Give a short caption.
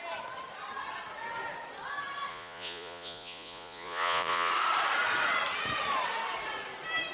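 Gym sound of a girls' basketball game: a ball dribbling on the hardwood court under steady spectator chatter and calls.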